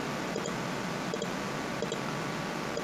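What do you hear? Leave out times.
Computer mouse left button clicking, a dozen or so faint, sharp clicks at an uneven pace, some in quick pairs.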